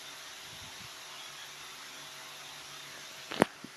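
Steady room noise with a faint hum, broken by a single sharp tap near the end.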